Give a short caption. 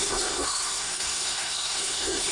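Handheld rotary tool cutting a slot through a white plastic pipe fitting from the inside: a steady high motor whine with a grinding hiss.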